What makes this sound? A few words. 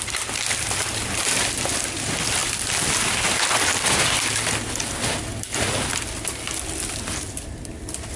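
snow shovel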